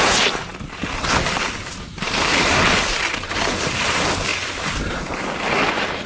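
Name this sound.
skis on snow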